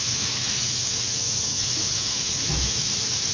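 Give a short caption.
A steady hiss, with four short knocks of hand tools on the wheel and tyre changer.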